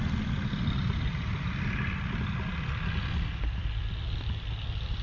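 Fiat 615DT tractor's diesel engine running steadily under load while pulling a plough, heard as a deep, continuous rumble.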